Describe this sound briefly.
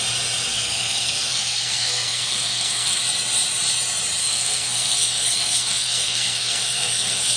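Oxy-fuel torch flame hissing steadily at full heat as it melts platinum in a crucible, with a steady low hum underneath.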